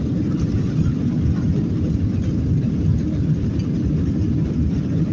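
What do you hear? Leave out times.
Cabin noise of a Boeing 737 on its takeoff roll: the jet engines at takeoff thrust and the rumble of the wheels on the runway, heard from inside the cabin as a steady, loud, low rumble.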